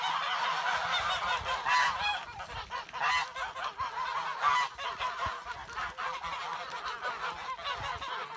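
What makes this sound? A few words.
goose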